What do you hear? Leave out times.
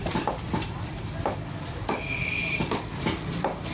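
Knife and cleaver chopping fish on a thick wooden chopping block: many sharp, irregularly spaced knocks over a steady low background rumble.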